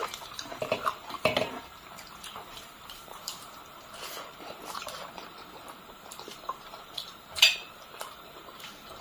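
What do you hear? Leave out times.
Close-miked eating sounds as two people eat rice and curry with their hands: chewing, lip smacks and mouth clicks.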